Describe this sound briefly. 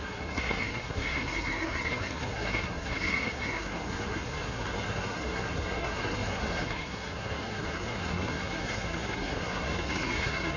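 Wind rushing over a GoPro Hero Session mounted on the outside of a moving car's windshield.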